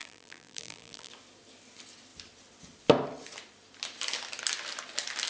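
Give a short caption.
Thin plastic piping bag crinkling and rustling as it is handled, opened out and filled, in long stretches. Three sharp knocks break it.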